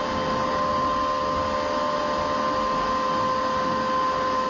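Steady running of a small electric motor with a fan, an even hiss with a constant whine.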